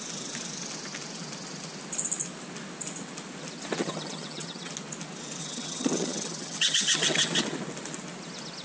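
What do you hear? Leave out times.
Steller's jays calling.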